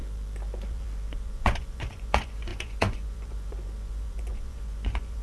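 Typing on a computer keyboard: irregular key clicks, with a few louder keystrokes between about one and a half and three seconds in and another near the end.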